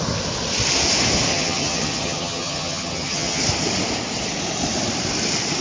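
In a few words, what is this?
waves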